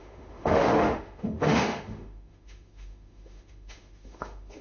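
Two heavy wooden knocks about a second apart, each with a short ringing tail: the mahogany sleigh bed's end section being knocked and shifted on the workbench as it is worked loose, followed by a few faint taps.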